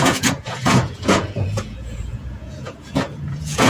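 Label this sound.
handling noise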